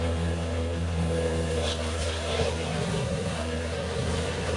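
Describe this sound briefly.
Bobcat S220 skid steer's four-cylinder diesel engine running steadily.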